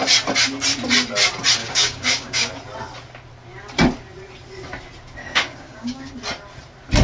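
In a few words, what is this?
spray bottle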